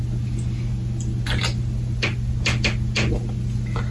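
A person drinking from an aluminium can: faint scattered clicks of swallowing and lip sounds over a steady low hum.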